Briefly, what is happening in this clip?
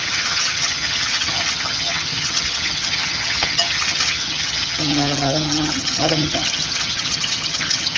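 Green beans, carrots and dried red chillies sizzling steadily in hot oil in a metal kadai, stirred with a metal slotted spatula that scrapes against the pan.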